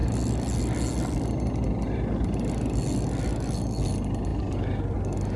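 Spinning reel being cranked while a walleye is reeled in against a bent rod, over a steady low hum.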